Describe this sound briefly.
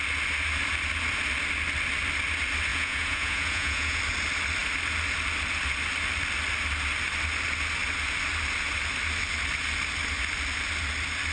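Touring motorcycle cruising at highway speed: steady rushing wind and road noise over a deep, even rumble.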